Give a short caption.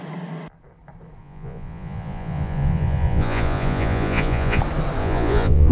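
Water sloshing and gurgling against an action camera's waterproof housing held at the surface.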